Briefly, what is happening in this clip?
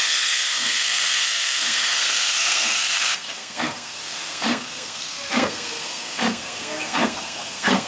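0-6-0 saddle-tank steam locomotive starting away.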